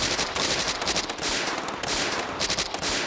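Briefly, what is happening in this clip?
Rapid automatic gunfire from several weapons, the shots overlapping densely without a break.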